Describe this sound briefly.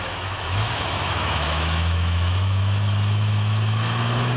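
Toyota rock-crawling rig's engine revving up and falling back again and again as it crawls over boulders, with a knock here and there.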